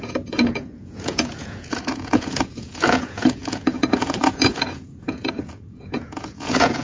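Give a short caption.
Metal hand tools and loose steel parts clinking and knocking irregularly, during work on a trailer axle's brake chamber.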